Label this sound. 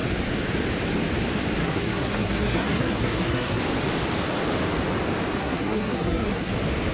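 ocean waves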